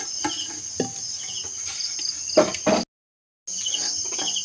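Insects chirring in a steady high trill, with a few short knocks scattered through it, the loudest two close together about three seconds in. The sound cuts out for about half a second just after that, then the chirring resumes.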